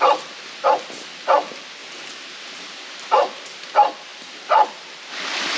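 A dog barking six times in two groups of three, the barks a little over half a second apart. A babbling creek comes up near the end.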